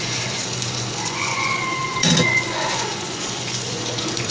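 Breaded chicken pieces shallow-frying in oil in a nonstick pan: a steady sizzle with fine crackles. A single sharp knock about two seconds in is the loudest sound.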